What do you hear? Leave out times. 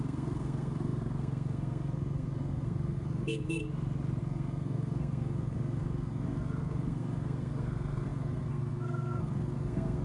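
Royal Enfield Classic 350's single-cylinder engine running steadily under the rider, with wind and traffic noise.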